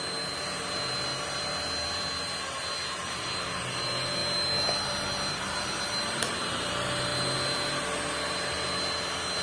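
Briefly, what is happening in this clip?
Perysmith XP6 cordless stick vacuum running steadily, its dust mite brush attachment working over a fabric recliner: an even rush of suction with a thin, steady high motor whine.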